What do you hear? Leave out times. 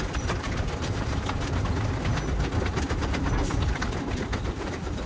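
Steady low rumble of a vehicle in motion, with scattered light clicks and rattles over it.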